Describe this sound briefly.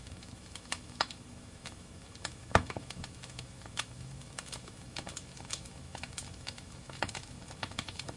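Apple Pencil tip tapping and scraping on an iPad Pro's glass screen during sketch strokes: quiet, irregular light clicks and scratchy strokes over a faint low hum.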